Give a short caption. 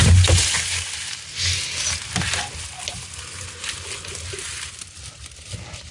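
Rustling and knocks as a hand moves about in a lizard enclosure's dry leaf-litter bedding.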